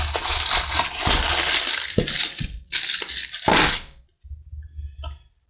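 Clear plastic packaging bag crinkling and rustling as it is handled and pulled out of a cardboard box, with one sharp, loud crackle about three and a half seconds in, then only faint rustles.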